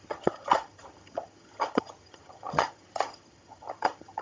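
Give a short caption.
A Cavalier King Charles Spaniel nosing and pawing at a plastic treat-puzzle game, lifting off its bones and sliding its covers to get at hidden treats. Irregular bunches of plastic clicks, knocks and scuffles.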